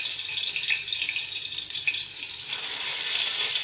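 Raw potato slices sizzling in hot oil in a preheated steel pot as they are laid in one at a time: a steady hiss with a few small crackles.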